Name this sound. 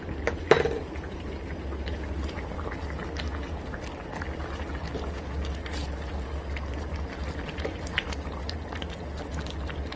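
boiling pot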